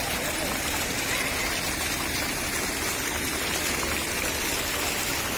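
Ornamental garden fountain jets splashing into a shallow pool, a steady, even rush of falling water.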